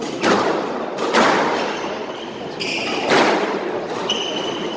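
Squash rally: the ball smacks off racket and walls three times with a hard echoing crack, while sneakers squeak briefly on the wooden court floor.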